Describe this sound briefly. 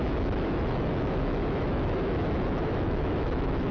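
Helicopter cabin noise in flight: the engine and rotor running steadily, loud and unvarying.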